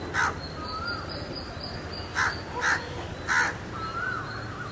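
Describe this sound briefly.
Crows cawing over and over, short harsh calls in runs of two to five, with a few fainter whistled calls from other birds in between.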